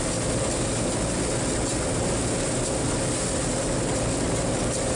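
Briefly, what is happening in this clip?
John Deere 4400 combine running steadily while cutting soybeans, its engine and threshing and header drives making one constant hum with a steady whine over it.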